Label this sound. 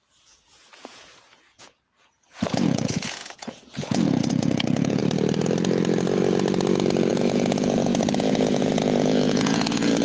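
chainsaw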